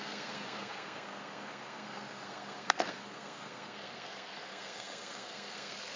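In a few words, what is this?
baseball glove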